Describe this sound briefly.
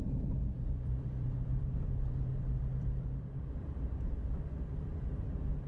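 A car being driven: steady engine and road rumble, with a low engine hum that fades and comes back a few times.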